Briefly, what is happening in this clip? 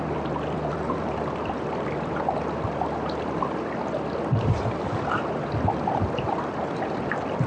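Shallow stream water running steadily through a sluice box.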